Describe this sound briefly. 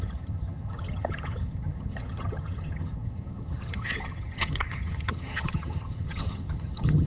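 Steady low wind rumble on the microphone, with small scattered clicks and rustles from fingers handling a fishing hook and bait.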